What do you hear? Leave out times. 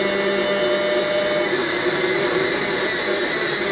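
Superkart's two-stroke racing engine running hard, heard onboard. The pitch holds fairly steady for long stretches with small dips, drops lower for a while in the latter part.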